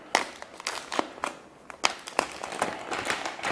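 Clear plastic protective film being peeled off an iMac screen, crackling and crinkling in quick, irregular snaps as it is pulled away.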